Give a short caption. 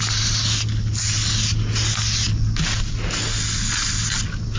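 Tractor engine running steadily with a low hum, under repeated irregular bursts of rustling and scraping from brush and dead wood being pushed through.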